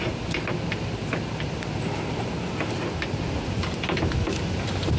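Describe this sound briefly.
Scattered light clicks and ticks, irregular and faint, from hands handling a PVC-tube antenna wound with coax and fastened with plastic zip ties.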